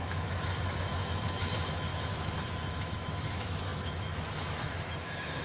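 BNSF double-stack intermodal container train rolling past: a steady rumble of steel wheels on rail.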